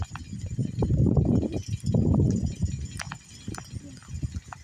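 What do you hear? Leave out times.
Wind buffeting a phone microphone.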